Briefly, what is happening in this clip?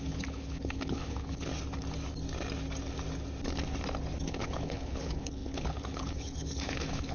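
Fingers crushing soft reformed dyed gym chalk: powdery crumbling and crackling.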